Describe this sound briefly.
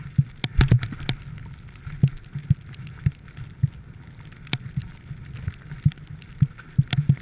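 Riding down a powder-covered slope.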